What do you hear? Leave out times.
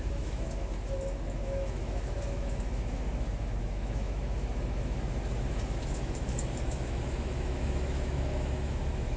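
Scania G410 truck's diesel engine running at highway speed with road noise, heard from inside the cab as a steady low drone.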